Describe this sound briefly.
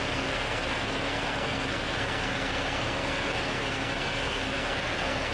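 Steady engine-like hum, such as an idling fire engine.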